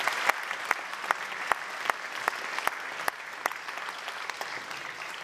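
Audience applauding, a dense patter of hand claps with single sharp claps standing out, slowly dying down near the end.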